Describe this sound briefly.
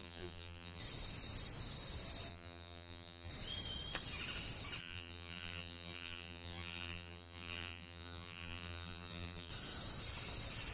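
A dense, steady high-pitched insect chorus, like crickets chirping.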